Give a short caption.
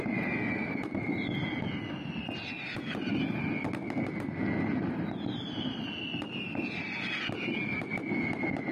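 Fireworks display: a continuous barrage of bangs and crackling.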